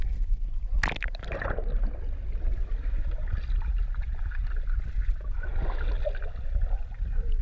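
Swimming-pool water heard muffled from a camera held underwater. A splash comes about a second in, followed by churning water and bubbles over a steady low rumble.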